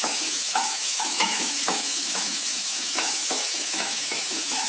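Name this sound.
frying onions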